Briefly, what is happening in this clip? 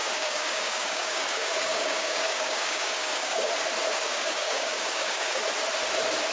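Steady rushing water noise of a swimming pool in use, with a constant hum running underneath.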